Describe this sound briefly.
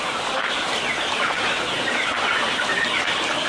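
Many chickens in a poultry house calling together, a continuous dense chatter with a few louder, sharp single calls standing out.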